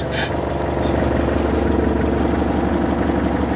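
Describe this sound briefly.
Four-wheel-drive safari vehicle's engine running steadily as it drives, heard from inside the cabin as an even, low drone.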